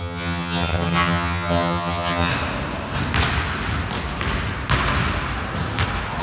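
Basketball bouncing hard on a hardwood gym floor during a dribble drive and layup, about six or seven irregularly spaced bounces that ring in the big hall. Brief high squeaks of sneakers on the court come between the bounces.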